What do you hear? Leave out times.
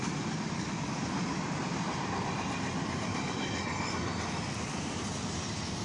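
CSX intermodal freight train cars rolling past, a loud steady rumble of steel wheels on rail.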